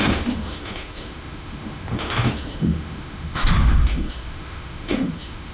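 Clicks and knocks from the programme selector dial on an Arçelik washing machine's control panel being turned to choose a wash programme: about half a dozen short, irregular clicks, with a louder, fuller knock about three and a half seconds in.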